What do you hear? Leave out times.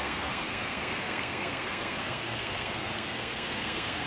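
Low, steady rumble of a train running, heard from inside the passenger car.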